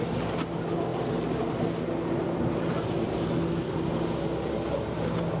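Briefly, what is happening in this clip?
Personal watercraft engine running hard to drive a flyboard's water jets, a steady hum under the rushing hiss of spray.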